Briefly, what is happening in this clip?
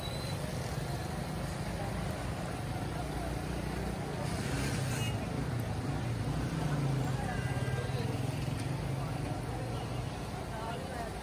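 Busy street-stall ambience: a steady low rumble of road traffic with people talking in the background, over samosas deep-frying in a large wok of oil.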